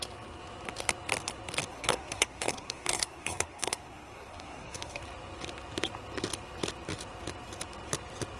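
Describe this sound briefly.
North American beaver gnawing bark off a large tree trunk to get at the cambium beneath.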